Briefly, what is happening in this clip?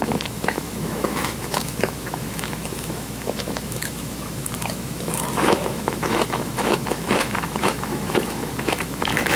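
Mouth chewing whipped cream and strawberries, with bouts of wet clicks and smacks separated by quieter stretches.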